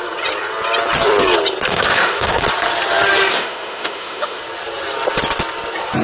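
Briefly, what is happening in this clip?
Metal clicks, knocks and scraping as a Yamaha X-Ride motorcycle starter motor is taken apart by hand, its housing worked loose and pulled off the armature. There are scattered sharp clicks.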